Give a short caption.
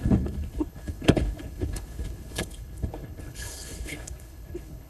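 Steady low rumble of a car heard from inside the cabin. Over it come a few sharp knocks and crunches while chips are being eaten.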